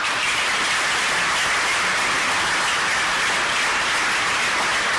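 Theatre audience applauding: loud, dense, even clapping that starts abruptly and holds steady.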